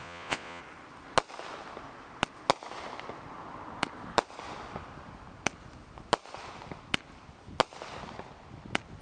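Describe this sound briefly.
AFW Vivid Twilight 200-gram repeater cake firing.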